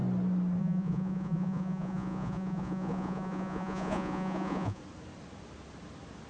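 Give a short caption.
Loud steady running of a motor or engine.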